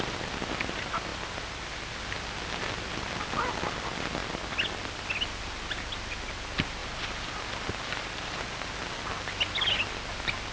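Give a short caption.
Steady hiss and faint low hum of a worn early-1930s optical film soundtrack, with scattered faint short chirps and clicks.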